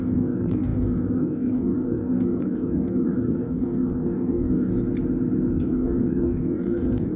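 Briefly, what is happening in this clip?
Crusty baguette sandwich being squeezed, bitten and chewed.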